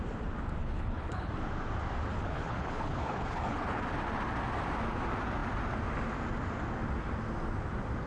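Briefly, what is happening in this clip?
Wind rushing over a bicycle-mounted camera microphone while riding.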